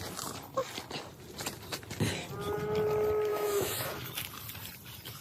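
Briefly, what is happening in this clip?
Animal calls.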